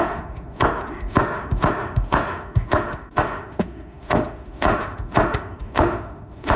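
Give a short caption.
Kitchen knife cutting on a cutting board.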